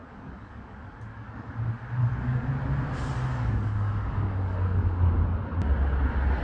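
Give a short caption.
Road traffic on a city street: cars and vans driving past in a steady stream.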